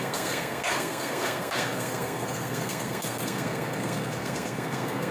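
Hot oil sizzling steadily in a frying pan on a gas stove, with a few sharp metal clinks of a spatula against pan or plate.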